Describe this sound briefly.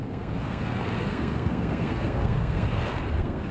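Wind rushing over the microphone of a skier's camera, with skis scraping and carving on groomed snow.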